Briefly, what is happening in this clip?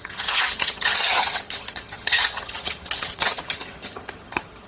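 Foil trading-card sachet crinkling as it is torn open and the cards are pulled out.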